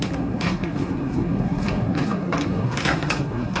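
A deck of tarot cards shuffled by hand: an irregular, quick run of card snaps and slaps.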